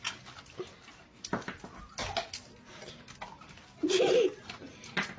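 Scattered sharp clicks and taps on hard kitchen surfaces, with a short vocal sound, like a brief laugh, about three and a half seconds in.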